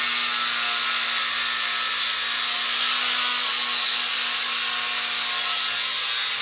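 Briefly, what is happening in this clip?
Cordless DeWalt angle grinder cutting through steel reinforcing mesh: a steady high grinding hiss over a constant motor whine.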